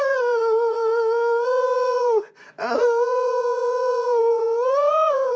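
A white wolf howling. One long, steady howl breaks off about two seconds in. After a short gap a second howl swoops up from low and holds, rising slightly near the end.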